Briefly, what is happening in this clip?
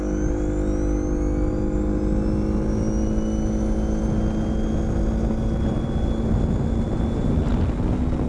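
Kawasaki KFX 700 V-Force quad's V-twin engine accelerating hard.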